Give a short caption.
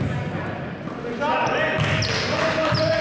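Basketball game in a gymnasium: a basketball bouncing on the hardwood court, brief high sneaker squeaks and players calling out, all echoing around the large hall.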